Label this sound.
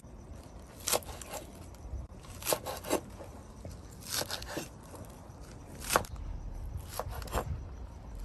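tap water; knife chopping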